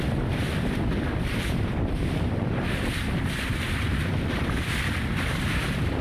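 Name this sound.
wind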